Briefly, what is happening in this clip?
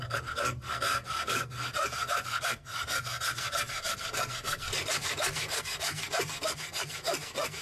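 Wooden frame saw cutting into a square hardwood post to form a joint: quick back-and-forth sawing strokes, broken by three short pauses.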